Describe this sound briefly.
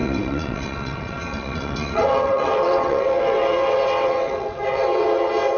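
An Amtrak Surfliner train's Nathan K5LA five-chime air horn sounds two long blasts, each a chord of several tones.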